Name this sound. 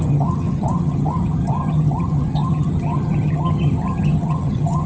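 animal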